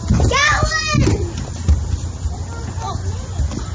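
A young child making high-pitched wordless vocal sounds: two squeals about half a second in, each rising then falling in pitch, then a few softer ones later, with light knocks.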